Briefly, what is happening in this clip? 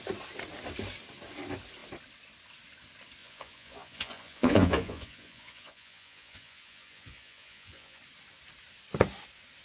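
Bamboo poles knocking and clattering as they are handled and laid across a log frame.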